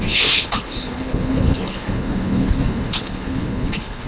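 A few faint, sparse clicks of keystrokes on a computer keyboard over near-silent room tone.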